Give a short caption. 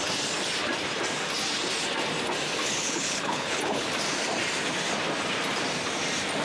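Polish 0-8-0 tank steam locomotive No. 5485 working along the line, with a steady run of exhaust beats and wheel and rod clatter.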